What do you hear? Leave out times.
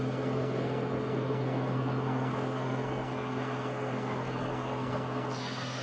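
Large circular sawmill blade ripping lengthwise through a log, a loud grainy cutting noise over the steady drone of the mill's drive.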